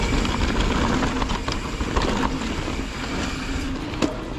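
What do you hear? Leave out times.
Mountain bike ridden over a dirt trail: a steady rush of tyre and wind noise with many small knocks and rattles from the bike over rough ground.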